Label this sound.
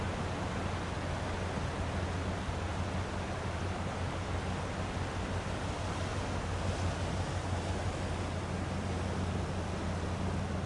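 ship and waves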